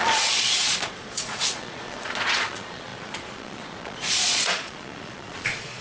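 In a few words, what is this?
applause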